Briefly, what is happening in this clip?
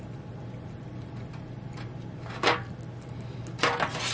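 Takeout food containers being handled: a paper bowl and an aluminium foil tray scraping and crinkling, with a black plastic fork, and a few sharp clicks in between.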